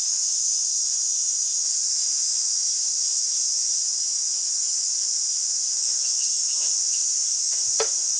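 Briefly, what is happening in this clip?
Steady high-pitched drone of insects, crickets or cicadas.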